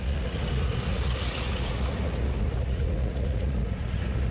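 Steady low rumble of wind buffeting the microphone of a camera mounted on a moving bicycle, mixed with road noise from the ride.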